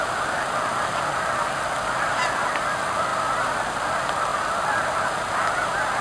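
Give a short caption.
A large flock of snow geese calling in flight, hundreds of birds together making a dense, continuous chorus of honking.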